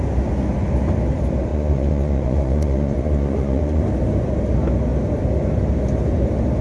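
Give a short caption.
Steady low hum inside the passenger car of a stationary Akita Shinkansen Komachi train (E6 series), its onboard equipment running while it stands at the platform.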